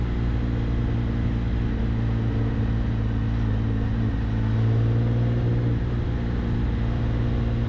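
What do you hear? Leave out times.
Can-Am Spyder F3's three-cylinder engine running at low cruising speed, heard from on the machine. It gives a steady drone whose pitch shifts slightly a couple of times as the throttle changes.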